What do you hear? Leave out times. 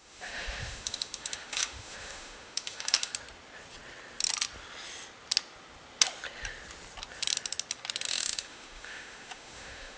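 Hand ratchet clicking in short, irregular runs as the head bolts of a Toyota 2JZ-GE cylinder head are backed off one after another. The bolts are already broken free of their torque, so the ratchet turns them easily.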